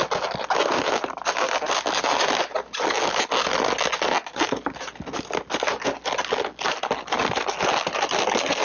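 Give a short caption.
Inflated latex twisting balloons (260s and a 160) rubbing and scraping against each other in the hands as a balloon's tail is pushed in between the bubbles and they are twisted, a continuous irregular scraping with many short sharp strokes.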